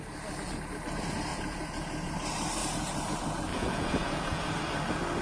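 Off-road 4x4's engine running with a rough, steady rumble that grows a little louder over the first second or so.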